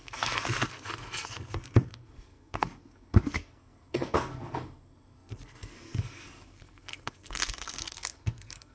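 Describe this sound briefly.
Foil trading-card packs being handled and torn open, their wrappers crumpled by hand.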